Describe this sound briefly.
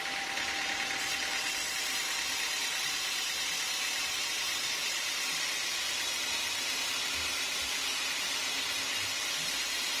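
Stationary diesel engine running a sawmill band saw: steady engine clatter under a high whine that drifts slightly in pitch.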